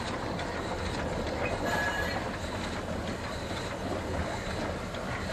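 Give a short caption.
Narrow-gauge steam locomotive No. 679, built in 1908, rolling past close by: a steady rumble and rattle of wheels and running gear on the track.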